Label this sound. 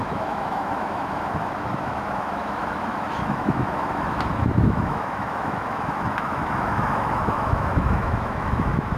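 car bonnet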